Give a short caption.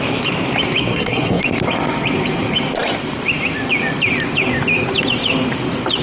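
Small birds chirping in quick, repeated short notes throughout.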